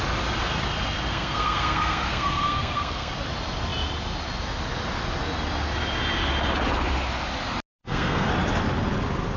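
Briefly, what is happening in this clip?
City street traffic: motor scooters and other vehicles going past with a steady engine rumble and road noise.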